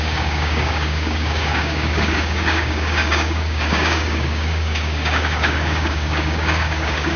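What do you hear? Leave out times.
Diesel engines of two hydraulic excavators, a Tata Hitachi and a Komatsu, running steadily under load with a low drone, over rushing river water. Scattered knocks and scrapes come through as the steel buckets work against boulders.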